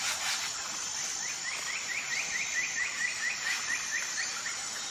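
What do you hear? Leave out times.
Bird and insect ambience: a steady high chirring of insects with rapid bird trills and short calls.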